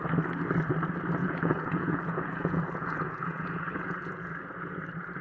Pralognan, French Alps, a mountain river with Hydrophones
Pralognan, a mountain river with hydrophones. Pralognan, la rivière enregistrée avec des hydrophones.
France